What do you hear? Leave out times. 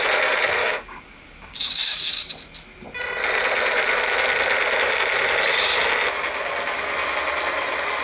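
Small electric motor and gear train of a 3D-printed 1:18 RC Land Rover Defender whining as the car drives in the low range of its two-speed gearbox.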